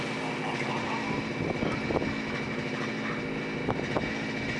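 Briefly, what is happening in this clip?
Chainsaw engine running steadily high up in a larch tree being cut down.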